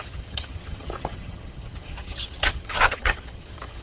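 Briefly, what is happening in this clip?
Pages of a paperback book being turned by hand one after another: short papery rustles and swishes, about a dozen at uneven intervals.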